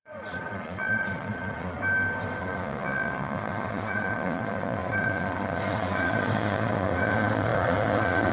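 GM GT22CW-2 diesel locomotive running as it pulls a passenger train slowly through a level crossing, its engine rumble growing slowly louder as it draws alongside. Over it, the crossing's warning signal beeps about once a second.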